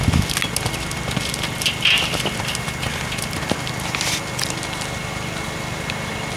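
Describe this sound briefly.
Hoofbeats of a horse landing from a jump and cantering on a sand arena.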